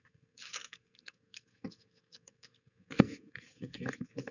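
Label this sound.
trading cards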